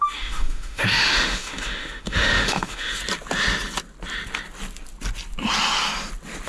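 A person breathing hard and crawling through a tight rock crawlway, with clothing and body scraping against stone and a few small knocks of loose stones.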